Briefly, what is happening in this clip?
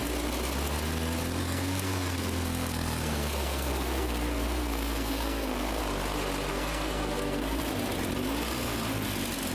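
Four-horsepower Briggs & Stratton single-cylinder engine of a modified Craftsman lawn tractor running hard while the tractor is driven up a hill.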